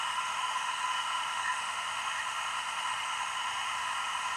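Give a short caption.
A steady high whine over a faint low hum.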